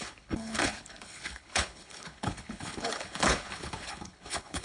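Four or five sharp wooden knocks as a heavy wooden cutting board is handled and set down on a hard surface, the loudest about three and a half seconds in.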